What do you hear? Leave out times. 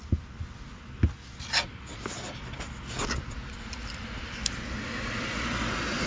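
A girl screaming and crying some way off, her voice wavering up and down.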